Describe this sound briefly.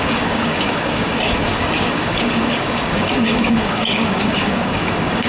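Scattered light clicks and taps of a spoon and hands against a ceramic plate and bowl as sandwich filling is spread and bread is pressed down, over a steady low hum.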